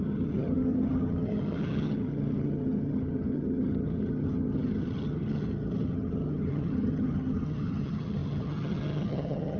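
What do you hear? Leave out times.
Can-Am ATV engine revving hard and continuously, its pitch rising and falling over and over.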